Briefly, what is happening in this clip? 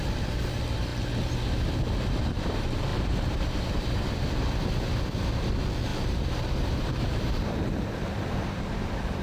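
Motorcycle engine running while riding at road speed, with wind rushing over the microphone.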